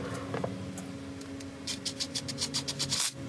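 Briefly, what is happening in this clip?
A cordless drill-driver and socket taking bolts out of an engine case, heard as a few short, loud rattling bursts.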